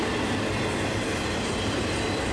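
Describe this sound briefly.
Double-stack intermodal freight train passing close by: steady, loud noise of steel wheels rolling on the rail as the container well cars go past.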